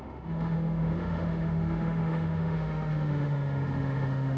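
Outboard motor on a small jon boat running at high speed as the boat passes, its steady drone starting suddenly about half a second in and sliding slowly lower in pitch.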